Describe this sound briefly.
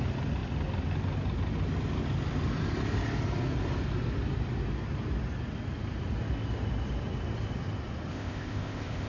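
A songthaew pickup-truck taxi's engine running with a steady low rumble, heard from its open rear bench as it moves slowly in city traffic. The noise of surrounding road traffic is mixed in.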